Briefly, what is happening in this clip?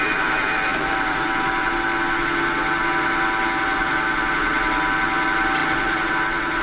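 Pillar drill running steadily with a hole saw in the chuck: an even motor hum made of several fixed tones, without a pause.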